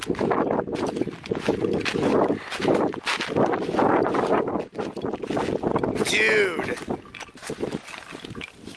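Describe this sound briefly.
Footsteps crunching and rustling through dry corn stubble, uneven steps at a walking pace.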